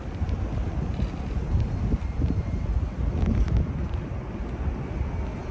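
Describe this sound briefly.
Wind buffeting the microphone: an uneven, gusty low rumble.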